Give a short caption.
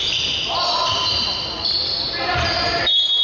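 A basketball being bounced on a gym floor with voices calling out across the court, the sounds echoing in a large sports hall.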